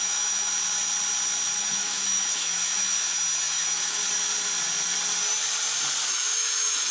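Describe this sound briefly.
Corded electric hammer drill boring a 12 mm masonry bit into stone, running steadily with a continuous motor whine over the grinding noise.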